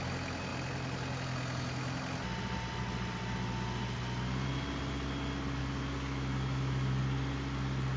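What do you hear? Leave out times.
Compact tractor engine running steadily as it drives with a log in the front-loader bucket.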